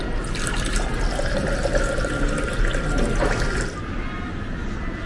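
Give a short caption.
Water running from a drink dispenser's spigot into a small glass.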